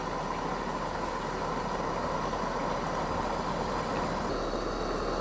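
Burner under a hot air engine's cylinder burning steadily, a continuous noise with no engine beat: the engine is still warming up and not yet running.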